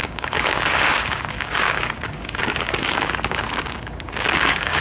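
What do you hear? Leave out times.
Clear plastic packaging crinkling and rustling in irregular bursts as hands handle and open it.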